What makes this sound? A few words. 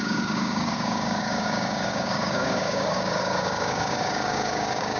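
motor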